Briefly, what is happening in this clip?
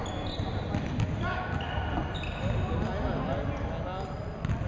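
A basketball bouncing on a hardwood gym floor during play, with players' voices throughout, all carrying the echo of a large hall.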